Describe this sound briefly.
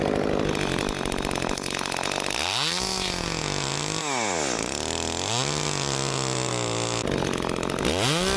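Gas chainsaw running at high revs, cutting through wood; several times the engine drops toward idle and revs back up.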